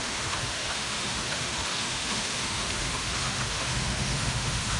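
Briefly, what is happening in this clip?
Heavy hurricane rain falling steadily: a constant, even hiss.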